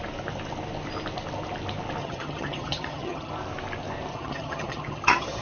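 Thick rajma curry simmering at the boil in a kadhai, its gravy bubbling with many small scattered pops. A single sharper click stands out about five seconds in.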